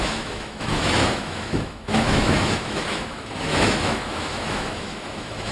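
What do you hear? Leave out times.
Pop-up tent's fabric rustling and crumpling in an irregular run of swishes as the tent is twisted and folded down to pack it away.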